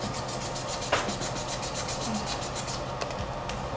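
2000-grit sandpaper rubbed quickly back and forth over a carbon fiber drone-frame arm in fast, even scratching strokes that stop about three seconds in. This is the fine finishing sand that blends in a super-glued delamination repair.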